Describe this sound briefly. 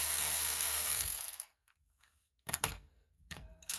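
A 10 mm socket on an extension undoing fasteners: scattered ratchet clicks and short tool bursts.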